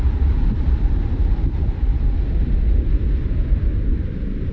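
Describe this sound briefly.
A car driving along a road: a steady low rumble of tyre and road noise.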